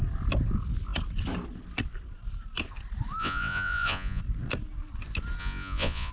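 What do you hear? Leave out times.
Hands digging in a stony hole: scraping of soil and stones.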